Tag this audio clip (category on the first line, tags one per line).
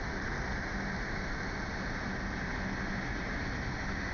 Soundscapes > Nature
raspberry-pi
phenological-recording
weather-data
soundscape
modified-soundscape
field-recording
artistic-intervention
natural-soundscape
sound-installation
Dendrophone
data-to-sound
alice-holt-forest
nature